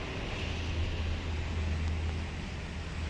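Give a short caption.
RC model Cessna 182 airplane flying low past, its motor a steady drone over a low rumble.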